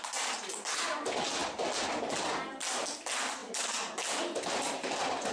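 A group of children and their teacher clapping their hands together in a steady rhythm, with thumps of feet stomping between the claps.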